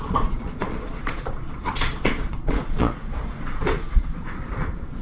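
A cardboard box being handled: its lid is closed and the box set down on a counter, giving a series of irregular knocks and scuffs that die away about four and a half seconds in.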